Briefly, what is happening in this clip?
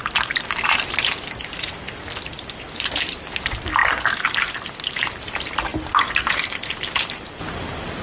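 A spoon stirring thick chili with beans and elbow macaroni in a slow cooker: irregular wet squelches and slops with a few light clicks.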